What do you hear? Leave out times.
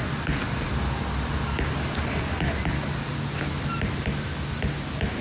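Stylus tip tapping on a tablet's glass screen while handwriting.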